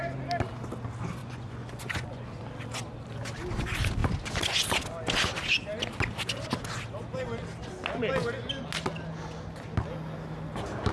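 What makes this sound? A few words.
basketball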